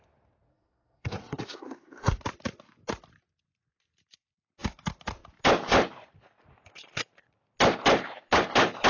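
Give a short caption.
Firearm shots in rapid strings, several quick shots at a time separated by pauses.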